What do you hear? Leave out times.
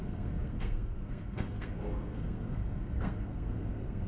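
Interior noise of a London double-decker bus on the move: steady engine and road rumble with scattered rattles and clicks.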